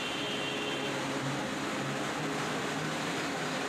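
Meat stewing in a large steaming pot, giving a steady hiss.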